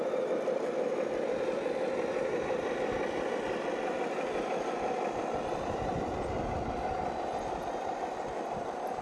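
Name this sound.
RC truck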